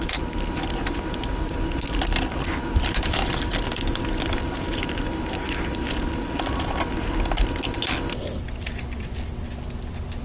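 Small screwdriver and fingers working on a plastic model train locomotive: scattered light clicks and rattles of plastic parts and tiny screws as it is taken apart. A faint steady hum runs underneath and stops about three-quarters of the way through.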